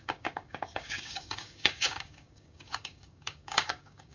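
Hands handling a small plastic remote control: a run of faint irregular clicks and light rustles.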